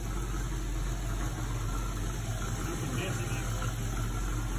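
Ford 5.0-litre (302) V8 of a 1987 Mustang GT idling steadily.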